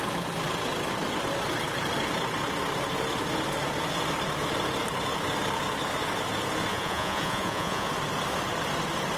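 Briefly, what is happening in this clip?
Heavy truck diesel engines running as trucks move through the paddock.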